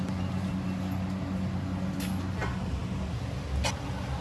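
Steady low hum and roar of a commercial kitchen's gas burners and equipment, with a couple of sharp clinks of crockery, about two seconds in and again near the end.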